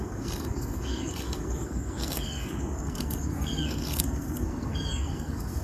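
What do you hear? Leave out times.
Survival knife shaving thin curls off a dry pine stick in short scraping strokes, making a feather stick.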